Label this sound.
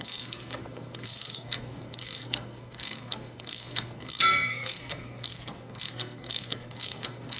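ratchet wrench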